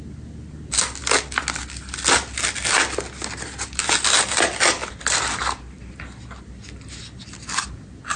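Plastic wrapper of a Caprico cone snack torn open and crinkled by hand: a run of sharp crackles and rips from about a second in until nearly six seconds, then a few softer rustles near the end.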